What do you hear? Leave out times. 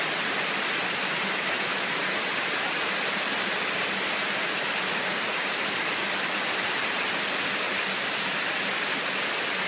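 Heavy rain pouring steadily in a sudden summer cloudburst (a "guerrilla" downpour), a dense, even hiss.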